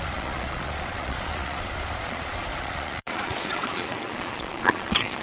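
Steady rushing of river water. A low rumble lies under it for the first three seconds and stops abruptly at an edit, after which only the river is heard.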